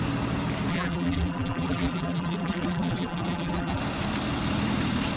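Steady low drone of an idling motor-vehicle engine, with a few faint clicks over it.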